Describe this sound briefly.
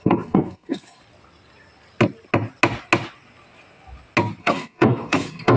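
Claw hammer driving nails into the plywood side of a homemade egg incubator box, sharp wooden knocks. A few scattered strikes come first.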